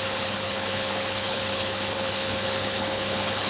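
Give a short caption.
Vacuum cleaner with a small brush nozzle run over model railway track. It is switched on with a rising whine as the motor spins up, runs steadily with a hissing rush of air.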